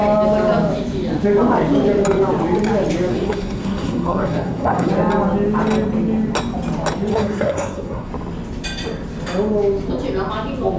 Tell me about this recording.
Chinese Restaurant Ambience in Chinatown/Little Italy. Sounds of restaurant crew cutting vegetables and clients chatting. Zoom H6